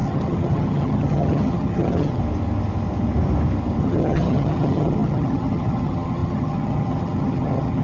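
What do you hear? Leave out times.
Inside a Class 345 electric multiple unit running at speed: a steady hum with several low steady tones, broken by occasional knocks and rattles.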